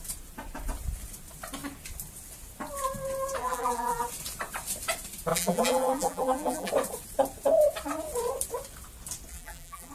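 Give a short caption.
Chickens clucking, in several stretches.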